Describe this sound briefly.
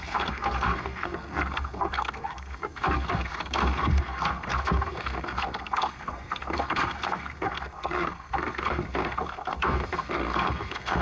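Water splashing and rushing along the hull of a small sailing boat under way, with wind gusting on the microphone.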